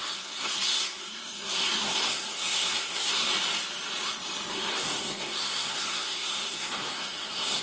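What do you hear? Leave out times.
Gas torch burning with a steady, loud hiss as its flame heats a stuck roller bearing on a round baler.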